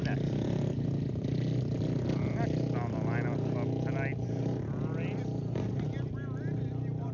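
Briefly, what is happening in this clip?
Racing vehicle engines on a dirt track. One accelerates hard.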